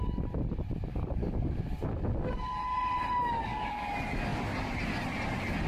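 An express train passing at high speed, with a rapid clatter of wheels over the rails and a long blast on its horn whose pitch drops as it goes by. The rush of the passing coaches grows louder near the end, then cuts off abruptly.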